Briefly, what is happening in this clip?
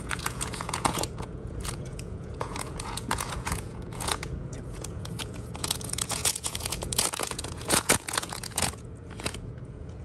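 A foil trading-card pack wrapper being crinkled and torn open by hand.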